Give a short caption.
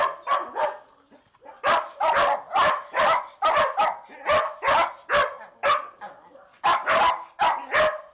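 Dogs barking excitedly in quick runs of short barks while play-wrestling.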